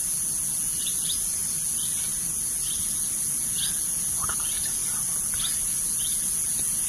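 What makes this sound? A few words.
birds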